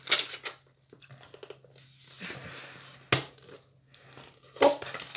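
Hollow plastic toy egg being prised open by hand: three sharp plastic clicks and snaps, the loudest about midway, with soft rustling of the packaging between them.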